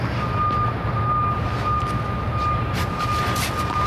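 A vehicle's reversing alarm beeping, a single steady high pitch repeating in short beeps, over the low rumble of traffic.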